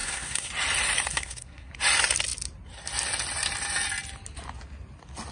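Footsteps crunching on loose white decorative rock, several gritty crunches with the loudest about two seconds in.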